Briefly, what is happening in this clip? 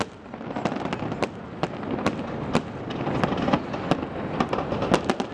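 Aerial fireworks shells bursting in quick succession, a continuous barrage of bangs and crackling.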